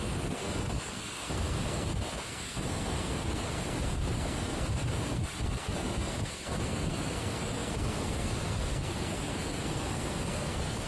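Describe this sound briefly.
Floodwater pouring through a dam's opened spillway gates: a loud, steady roar of rushing water.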